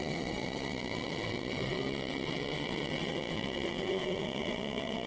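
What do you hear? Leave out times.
Tsukuba Express electric train pulling out of an underground station, its inverter-driven traction motors whining in several tones that climb steadily in pitch as it gains speed, over wheel and track rumble.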